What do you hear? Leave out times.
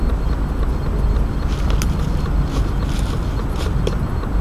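A person moving about on leaf-covered forest ground.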